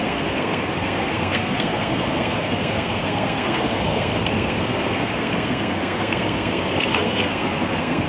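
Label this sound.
stream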